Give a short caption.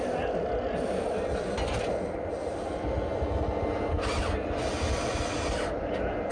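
Motors of a radio-controlled scale tracked excavator running, a steady mid-pitched whine, with scattered scrapes and clicks as the machine works.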